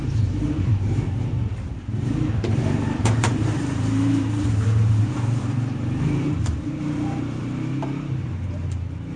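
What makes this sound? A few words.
engine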